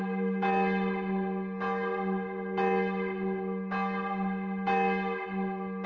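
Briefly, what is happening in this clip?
A large church bell, one of the three cast in 1951 by the Otto foundry of Hemelingen, swinging under an electric ringing drive.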